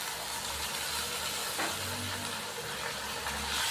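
Onion, tomato and spice masala sizzling in hot oil in a kadai as a little water is poured in, a steady frying hiss that grows louder near the end as the mixture is stirred.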